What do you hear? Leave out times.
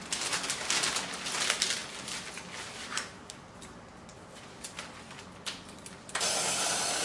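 Rustling and crinkling of a flower bouquet's paper-and-plastic wrapping handled and pulled off by hand.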